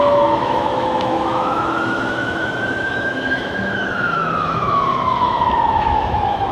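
A siren wailing, its pitch sweeping slowly down and back up twice.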